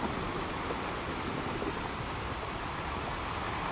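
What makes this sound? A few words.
ocean waves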